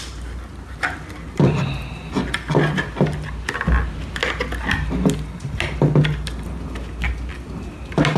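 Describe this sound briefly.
Handling noise from fitting a rubber balloon diaphragm with a bolt and washers by hand: scattered sharp clicks and taps of the metal parts, with soft rubbing between them.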